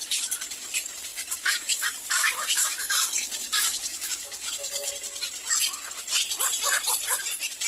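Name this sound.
egret chick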